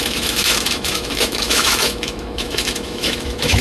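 Plastic foil wrapper of a jumbo pack of baseball cards crinkling as it is opened, irregular crackles busiest in the first two seconds and fainter after.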